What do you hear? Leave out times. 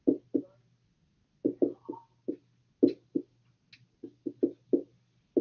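Dry-erase marker writing on a whiteboard: a run of short, quick strokes, about twenty in all, with brief pauses between them.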